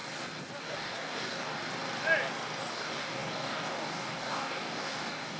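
Steady rushing noise of fire hoses spraying water onto a burning building, with a fire engine's pump running underneath. A brief shout rises above it a little over one and a half seconds in.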